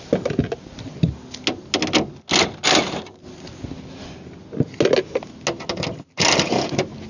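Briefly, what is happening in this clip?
Scattered clicks, knocks and scrapes as screws are taken out of a rooftop RV air conditioner's plastic cover and dropped into a small plastic container.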